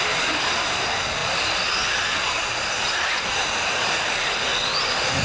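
A pack of 1/8-scale electric off-road buggies racing on a dirt track: the high, steady whine of their brushless motors and drivetrains, with a faint rising whine of a car accelerating now and then.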